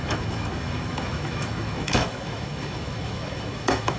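Small plastic clicks and handling ticks as a green multi-pin terminal-block connector is pushed into the socket of an AmHydro IntelliDose controller. One sharp click near the end is the loudest sound, as the plug seats and the unit powers up.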